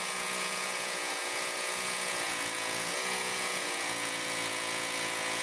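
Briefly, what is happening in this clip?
Hanbo 920W rotary hammer drilling a hole into concrete, its motor running loud and steady under load.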